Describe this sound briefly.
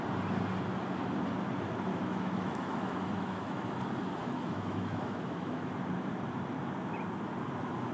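Steady drone of motorboat engines out on the water, low droning tones that shift now and then, over a continuous wash of noise.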